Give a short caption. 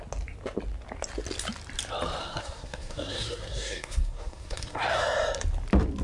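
Close-miked eating sounds: biting into and chewing a large chicken shawarma roll, with wet mouth clicks and a few dull knocks.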